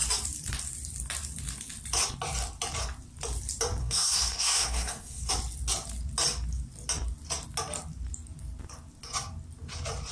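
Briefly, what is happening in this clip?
Butter sizzling in a hot steel wok.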